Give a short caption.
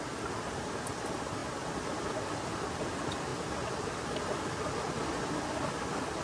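Steady rush of flowing river water, with a few faint clicks now and then.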